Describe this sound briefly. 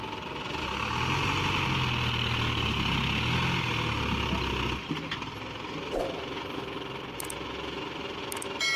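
Loaded light dump truck's diesel engine running, revving up and easing back in several long swells.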